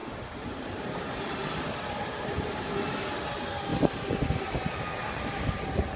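SBB ETR 610 electric tilting train rolling slowly past: a steady rumble with faint whining tones, and irregular low thumps from about the middle on.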